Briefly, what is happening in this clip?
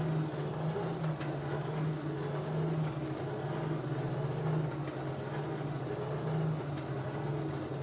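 Coal forge blower running with a steady, slightly wavering hum while the steel heats in the fire.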